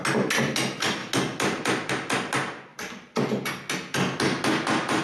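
Claw hammer striking, tapping carriage bolts home through the blocks of a wooden arch: two quick, even runs of blows, about four a second, with a short break about three seconds in.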